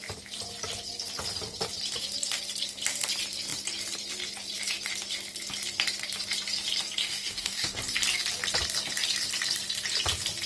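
Cooking oil heating in a wok on a gas stove, crackling and sizzling, growing louder toward the end, with a faint low hum underneath.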